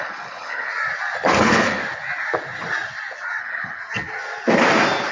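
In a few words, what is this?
crow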